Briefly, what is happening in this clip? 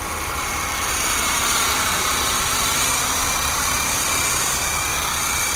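Small electric RC helicopter, an E-flite CX3 coaxial, whining in flight.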